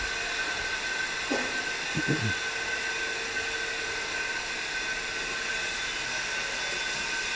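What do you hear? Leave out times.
Steady machinery hum of a working whisky distillery still house, with a constant high whine running through it. A few faint, brief voices are heard now and then.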